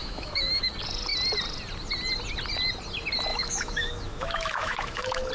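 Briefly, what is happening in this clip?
Several wild birds singing and calling together.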